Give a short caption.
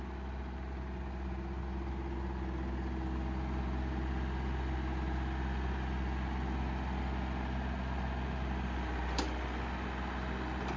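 7-ton excavator's diesel engine running steadily under load.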